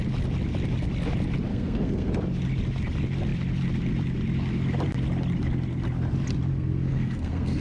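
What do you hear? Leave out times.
Jet ski engine running at a steady pitch.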